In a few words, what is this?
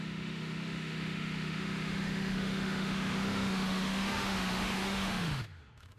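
pulling tractor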